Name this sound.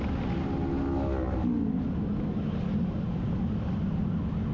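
siren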